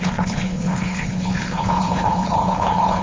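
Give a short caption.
Hot coffee poured from a stainless steel moka pot into a ceramic mug.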